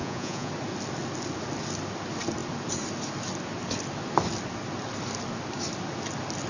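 Wooden spatula stirring and scraping through cooked minced meat in a non-stick frying pan, over a steady hiss, with one sharp knock of the spatula on the pan about four and a half seconds in. Gram flour is being mixed into the mince.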